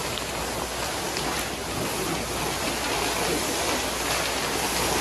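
A large vinyl color guard floor tarp being dragged and spread across a gym floor: a continuous crunchy rustle and swish of the stiff sheet sliding over the wood.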